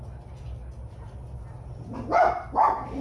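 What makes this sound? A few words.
dog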